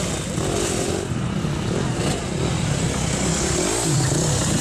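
Off-road motorcycle engines running and revving as dirt bikes climb a rocky course, getting louder near the end as one bike passes close. The sound cuts off abruptly shortly before the end.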